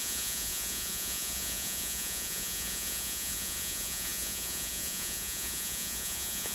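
Steady, even sizzle of food frying in a hot Lodge cast-iron pan, the sign that the pan is up to heat.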